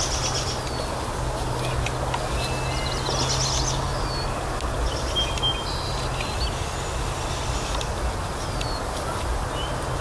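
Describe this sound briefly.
Meadow ambience: scattered short bird chirps and calls over a steady low hum.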